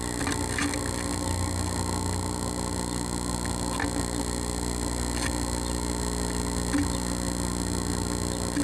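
A female northern flicker moving inside a wooden nest box, making about five sharp knocks and scratches against the wood. A steady electrical hum runs under them.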